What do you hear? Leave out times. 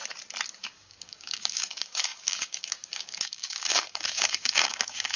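A Match Attax trading-card packet's foil wrapper being crinkled and torn open.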